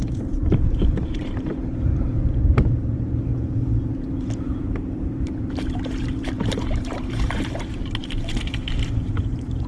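Kayak on the water: water sloshing and many light clicks and knocks from the hull and gear over a steady low hum.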